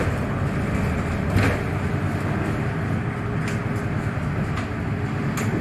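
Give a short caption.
Inside the cabin of a VDL Citea 12m city bus: the engine runs steadily with a low hum.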